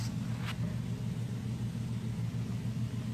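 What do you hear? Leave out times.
Steady low hum.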